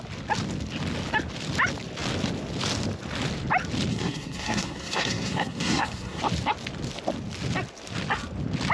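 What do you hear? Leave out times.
A tracking dog pulling on its lead, giving repeated short yelps and whines, several sliding down in pitch, over the steady rustle of footsteps through dry stubble.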